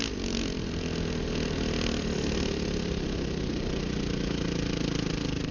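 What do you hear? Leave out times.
2005 Suzuki RM-Z 450's single-cylinder four-stroke engine running under way.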